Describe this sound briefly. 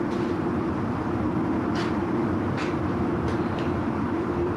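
Steady low background hum with a constant low tone, with a few faint, light ticks scattered through it.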